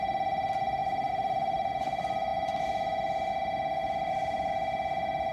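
Station platform train-passing warning bell ringing continuously with a steady, rapid trill, warning that a train is about to pass through without stopping.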